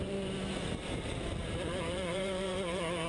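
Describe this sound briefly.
125cc two-stroke shifter kart engine running hard at high revs, heard from on board. Its pitch wavers, dipping and climbing back as the kart slows and accelerates.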